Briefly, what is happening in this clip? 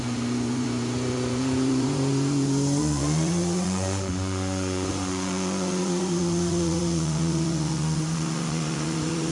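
Engine of an open tube-frame track car running on a chassis dyno, driving its rear wheel on the roller.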